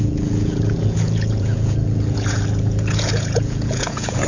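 A small fishing boat's motor running with a steady hum while a hooked fish is reeled in, and a sharp splash near the end as the fish thrashes at the surface beside the boat.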